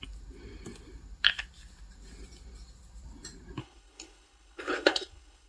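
A few faint, sparse clicks and taps from a small paint bottle and its cap being handled while silver paint is squeezed onto a palette. The sharpest click comes about one and a half seconds in, and a short cluster of clicks comes near the end.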